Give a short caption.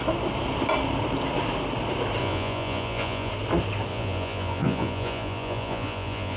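Table sounds of a meal being eaten.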